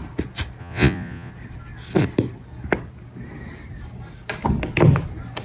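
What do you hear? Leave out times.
Plastic squeeze bottle of creamy sauce being squeezed and handled.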